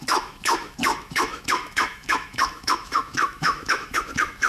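A boxer's sharp exhales through the mouth, one short hiss with each punch of a shadowboxing series, a breath out on every punch rather than one long breath. The puffs come faster, from about three to nearly five a second.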